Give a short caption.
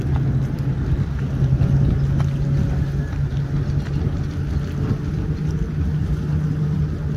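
Bass boat's outboard motor idling close by, a steady low hum that holds one pitch.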